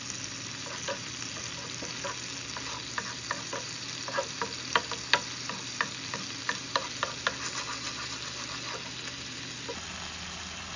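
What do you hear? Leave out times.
A chopped onion sauce sizzling in a nonstick frying pan.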